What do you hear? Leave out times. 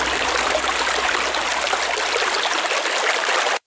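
Steady running water of a flowing stream.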